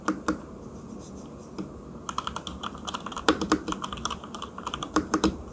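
Durgod Taurus K320 mechanical keyboard being pressed: a couple of single keystrokes, then a quick run of presses in the middle and two more near the end, including the spacebar, whose well-lubricated stabilizers keep it from rattling.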